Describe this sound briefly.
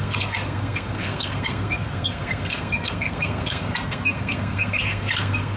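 Birds chirping and calling in many short, quick notes, coming in busier clusters at times, over a steady low hum.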